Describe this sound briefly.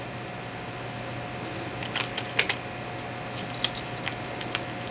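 Baby squirrel rummaging through and gnawing nuts and cereal in a plastic food bowl: scattered sharp clicks and crackles.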